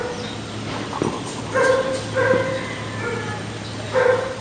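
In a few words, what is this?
dog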